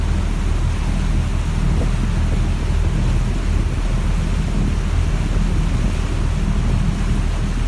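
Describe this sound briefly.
Boat engine running steadily with a low hum, under the rush of the churning wake behind the stern.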